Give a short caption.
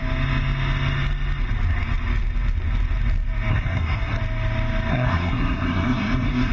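Motorcycle engine heard from an onboard camera while riding, its pitch rising and falling over and over as it accelerates and the rider shifts gear, over a steady heavy rumble.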